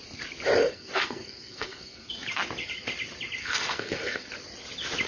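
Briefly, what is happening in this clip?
Footsteps on a dirt forest trail.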